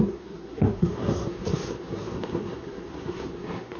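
Cardboard box pushed in against a particleboard bookcase panel: two sharp knocks less than a second apart, then light scraping and handling clicks.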